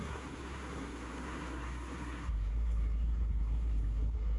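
Maruti Suzuki Jimny off-roading on a rough, stony dirt track, its engine running under load with tyre and gravel noise. About two and a half seconds in, the sound jumps to a loud, deep rumble heard from inside the cabin as the car jolts along.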